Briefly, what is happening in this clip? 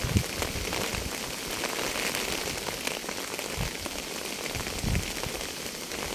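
Steady rain falling, a fine even hiss of drops.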